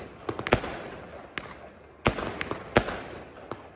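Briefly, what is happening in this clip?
Firework display.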